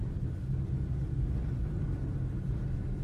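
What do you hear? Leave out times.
Steady low rumble of a car's engine and tyres, heard from inside the cabin while driving at a constant speed.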